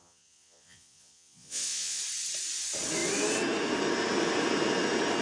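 Electric mixer grinder switching on abruptly about one and a half seconds in and running loud, grinding roasted sesame seeds; its sound gets fuller and deeper about a second after it starts.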